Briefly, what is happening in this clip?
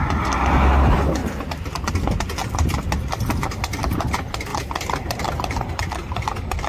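Hooves of a pair of Friesian horses trotting on asphalt, a steady, fast clip-clop.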